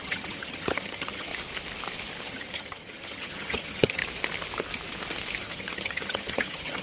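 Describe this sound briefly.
Steady rain hiss with many separate drops ticking sharply on a hard surface at irregular moments.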